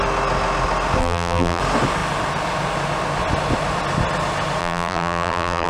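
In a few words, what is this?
excavator engine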